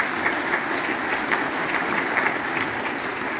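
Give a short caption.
Congregation applauding: dense clapping that holds steady.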